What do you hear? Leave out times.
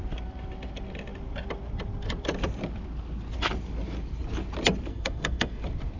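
Irregular clicks, knocks and rattles of a plastic cover and its screws being handled and fitted back in place after a bulb change, over a steady low rumble.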